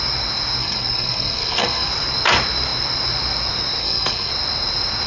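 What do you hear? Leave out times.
Crickets chirping in a steady high trill, with a low steady hum underneath. Scattered irregular clicks and knocks sound throughout.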